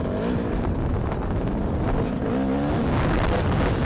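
Dirt bike engine revving up and down as the bike rides the course, with wind rushing over a helmet-mounted microphone. The revs rise and fall a few times, and it gets louder in the second half.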